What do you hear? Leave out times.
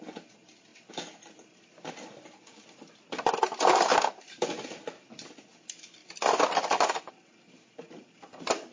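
Small plastic toys and doll accessories being handled.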